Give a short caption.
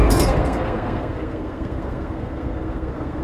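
Engine of an old flatbed truck running as it drives away.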